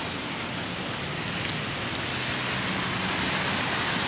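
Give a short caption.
Steady hiss of rain and traffic on wet streets.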